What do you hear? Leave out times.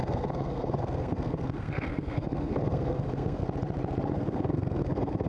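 Honda ATV's single-cylinder engine running while riding across the ice, with a fast, even pulsing.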